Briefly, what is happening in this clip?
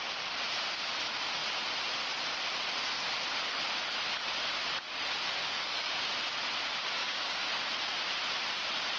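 Steady rush of white water as a creek pours over a waterfall and down rocky cascades, an even hiss.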